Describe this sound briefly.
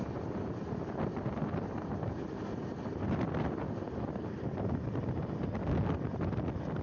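Steady running noise of a passenger train moving at speed, heard loud from an open doorway: wheels on the rails and air rushing past.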